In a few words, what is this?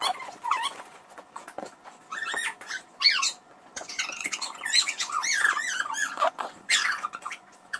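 children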